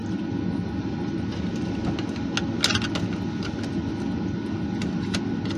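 Light clicks and taps of a small loudspeaker and its plastic retaining ring being handled and pressed into a Stylophone's plastic case, with a short cluster of clicks about two and a half seconds in and another single click near the end, over a steady low background hum.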